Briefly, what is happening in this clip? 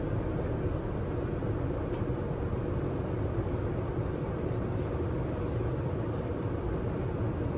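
Steady rush of engine and airflow noise inside a Boeing 787-9 cabin, a constant low hum with no change in pitch or level.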